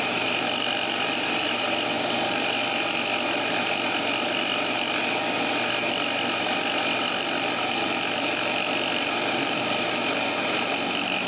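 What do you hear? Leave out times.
A CNC-controlled mill/drill runs steadily while its small end mill cuts a pie-shaped groove into quarter-inch aluminium plate. The spindle motor and cut give an even, unbroken machine sound with several steady tones and no pauses or changes in pitch.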